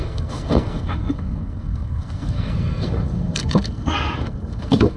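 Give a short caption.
Rummaging in a fabric tackle bag: rustling and handling noise with a few sharp clicks and knocks.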